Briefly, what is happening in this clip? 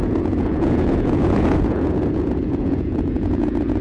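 Motorcycle engine running under wind noise.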